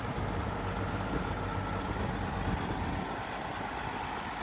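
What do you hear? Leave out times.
Cat Challenger MT865 tracked tractor's C16 six-cylinder diesel engine idling steadily.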